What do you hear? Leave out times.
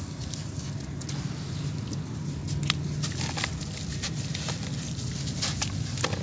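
Wet sand-cement lumps squeezed and crumbled by hand into a basin of muddy water: sloshing and splashing with scattered sharp clicks and drips, over a steady low hum. The sand-cement is soaked, so it breaks up wetly rather than crunching.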